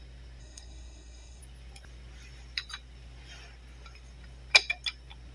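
Hard plastic toy pieces from a doctor play set clicking and tapping as they are handled: a soft pair of clicks about two and a half seconds in, then a quick run of three or four sharper clicks about four and a half seconds in.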